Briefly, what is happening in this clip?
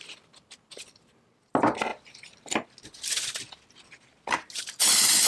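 Hand work on metal chainsaw parts: scattered scraping, rubbing and small clicks.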